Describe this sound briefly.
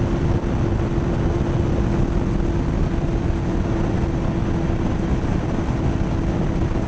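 2005 Yamaha YZF-R6's 600 cc inline-four engine running steadily in fourth gear at freeway speed, its pitch easing slowly down, under heavy rushing wind noise.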